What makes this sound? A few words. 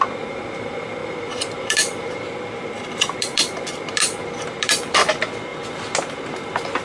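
rose engine lathe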